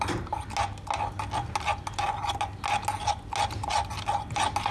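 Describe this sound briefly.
A metal teaspoon stirring ground Turkish coffee into water in the pot of a Turkish coffee machine, clinking many times against the pot's sides.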